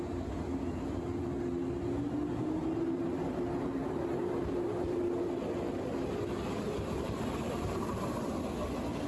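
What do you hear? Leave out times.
JR 115 series electric multiple unit with a steady electrical hum as it stands at the platform.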